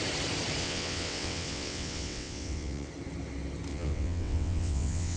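Heavy engine and machinery running with a steady rumble. A low, even drone comes in strongly about four seconds in.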